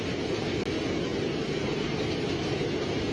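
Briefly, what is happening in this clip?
Heavy hailstorm: dense hail driven by strong wind beats down without a break, a loud, steady rushing din.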